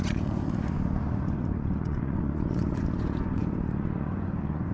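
A steady low engine hum throughout, with a few light clicks and scrapes over it.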